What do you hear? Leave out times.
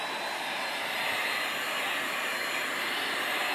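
Vacuum cleaner running steadily, a high, thin whine over its even rush of air.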